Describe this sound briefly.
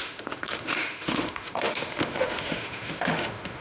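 Stiff clear plastic clamshell packaging being pried and pulled open by hand, crackling and clicking irregularly as the hard plastic flexes and snaps.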